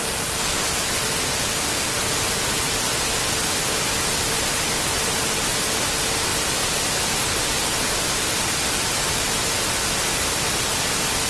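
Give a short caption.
Loud, steady static hiss filling the whole sound track, with a faint steady tone underneath; the recording is corrupted and no other sound comes through.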